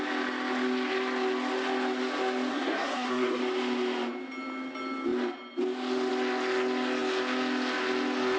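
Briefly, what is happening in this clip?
Whistle of Union Pacific Big Boy steam locomotive 4014, blowing long, loud blasts of a held chord.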